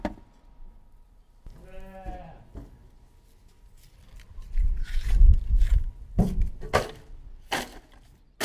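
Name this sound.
sheep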